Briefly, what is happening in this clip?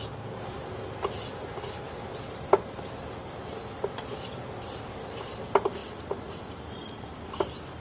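A steel spoon stirring and scraping a chopped onion, capsicum, green garlic and coriander mix in a stainless-steel bowl, with irregular sharp clinks of the spoon against the bowl, over a faint low background hum.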